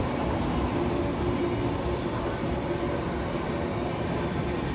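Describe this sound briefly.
Tissue paper rewinding machine running steadily, rollers and drives making a continuous machine noise.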